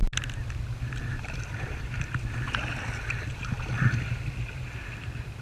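A brief loud knock at the very start, then a kayak being paddled: paddle blades dipping and water swishing and lapping along the hull.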